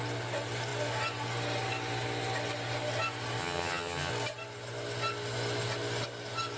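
9-inch swivel-base band saw with a 3-phase motor, running without a cut at its high blade speed just after being started: a steady motor hum with a faint tick about once a second.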